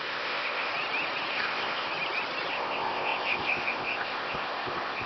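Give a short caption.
Mute swan cygnets peeping.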